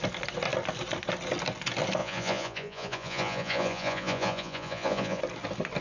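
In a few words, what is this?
meat grinder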